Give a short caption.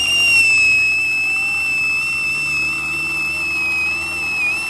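A shrill whistle.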